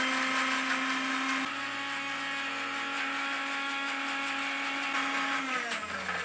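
Electric mixer-grinder running at full speed, blending carrot pieces, ginger, lime juice and water in its stainless steel jar with a steady motor whine. Near the end it is switched off and winds down, its pitch falling.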